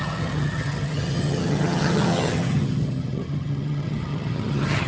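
Motorcycle engine running while riding along a road, with wind noise over the microphone; the engine note grows louder about two seconds in and shifts pitch half a second later.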